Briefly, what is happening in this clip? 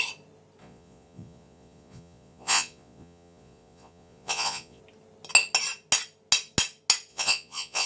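Metal utensil clinking against a porcelain plate while knocking crumbled cheese-and-dill filling off it: a few separate clinks.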